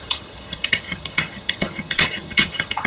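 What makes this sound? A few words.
paper handling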